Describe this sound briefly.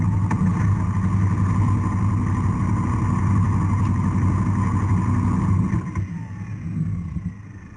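ATV engine running steadily.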